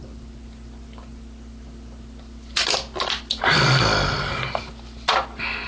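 Several sharp clicks and knocks, then about a second of rough, breathy throat noise from a man who has just drunk from a soda can, then one more sharp knock.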